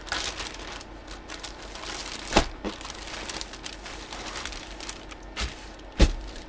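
Clear plastic bag crinkling as it is handled, with two sharp knocks, one about two and a half seconds in and a louder one near the end.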